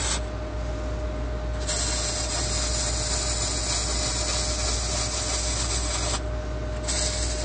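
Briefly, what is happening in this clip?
A MIG welder's arc hissing and crackling in bursts that start and stop abruptly.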